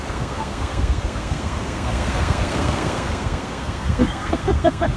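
Small surf breaking and washing through the shallows, with wind buffeting the microphone as a low rumble. Several short voices call out near the end.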